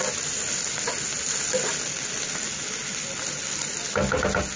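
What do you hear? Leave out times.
Sliced cabbage, carrot and onion sizzling in oil in a non-stick wok while being tossed and stirred with a silicone spatula, with faint scrapes as it moves.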